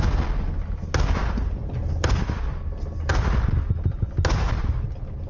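Five hammer blows, about one a second, struck through a wooden block onto a Honda S2000 CV axle joint clamped in a vise, to knock the stuck joint off its internal C-clip. Each blow is a sharp crack with a short fading tail, over a steady low hum.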